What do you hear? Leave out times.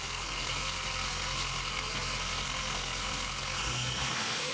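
6.0 Powerstroke V8 turbo-diesel fitted with a belt-driven ProCharger centrifugal supercharger, idling with a steady high whine from the blower.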